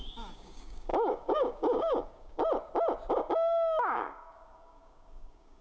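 Barred-owl hoot sent out as a turkey hunter's locator call: a rhythmic series of about seven short rising-and-falling hoots ending in one longer drawn-out hoot that slides down, meant to make a roosted gobbler answer.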